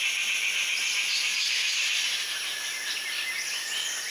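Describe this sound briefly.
Forest ambience of birds chirping and calling in the trees, with two rapid buzzing trills.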